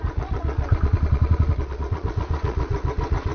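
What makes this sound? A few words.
motorcycle engine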